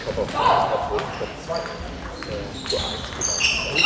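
Celluloid-type table tennis balls clicking off bats and tables, sharp short ticks at irregular intervals, with voices in the hall; the loudest voice comes about a second in.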